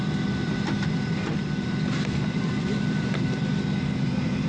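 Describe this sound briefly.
Steady hum of a parked Boeing 737-800's cabin air and ventilation system heard inside the cabin.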